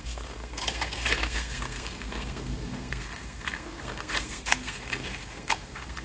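Light handling noise as a white plastic snap-frame clamp is pressed over cross-stitch fabric onto the frame tube: the fabric rustles, and plastic clicks and taps a few times in the second half. A faint low hum runs underneath.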